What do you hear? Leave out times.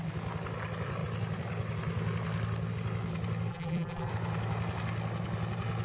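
Bell UH-1 'Huey' helicopter in flight, its two-blade main rotor beating steadily over the turbine. The sound shifts slowly in pitch as the helicopter moves across the sky.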